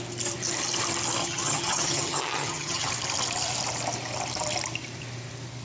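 Water poured from a glass pitcher into the metal bowl of a baptismal font: a faint trickle that stops about four and a half seconds in.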